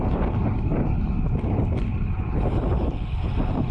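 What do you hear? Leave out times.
Wind rushing over a bike-mounted action camera's microphone as a road bike rides at about 30 km/h, with its tyres rumbling on asphalt. A steady low buffeting noise is broken by a few short stretches of higher hiss.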